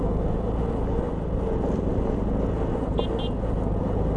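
Benelli TRK502's parallel-twin engine running steadily as the motorcycle rolls along a gravel road. Two short high beeps come about three seconds in.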